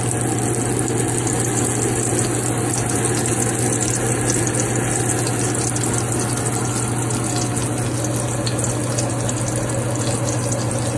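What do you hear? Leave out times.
Hot oil sizzling steadily around an ahi tuna steak searing in a pan, with fine crackles and pops.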